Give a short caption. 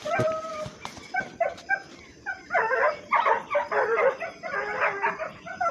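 Dogs barking and yelping.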